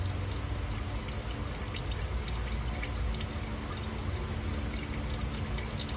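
Used engine oil trickling in a thin stream from the oil pan's drain hole into a drain pan, with scattered small drips: the drain is nearly finished, down to a slow drip. A steady low hum runs underneath.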